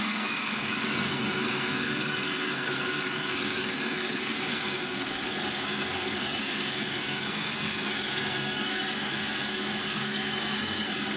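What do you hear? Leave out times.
Parkside PTBM 710 A1 bench drill press running, its bit boring into a block of wood with a steady motor-and-cutting noise.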